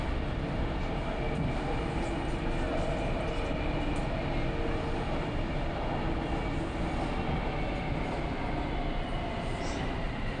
Banqiao District, New Taipei City - Take the MRT